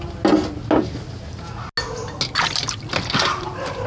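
Two sharp knocks near the start, then water splashing and dripping as hands move live crabs around in a steel bowl of water.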